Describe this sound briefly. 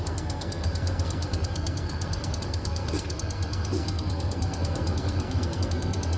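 Freight train moving: a steady low diesel locomotive rumble with a rapid, even clicking and a faint high whine above it.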